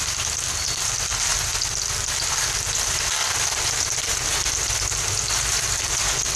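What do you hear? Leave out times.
Chopped onion and garlic sizzling in oil in a wok on fairly high heat, a steady sizzle with fine crackles as they cook down toward soft and brown.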